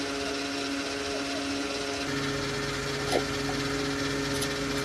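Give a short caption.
Fuel dispenser pump humming steadily while diesel flows into the tank, with a few faint clicks.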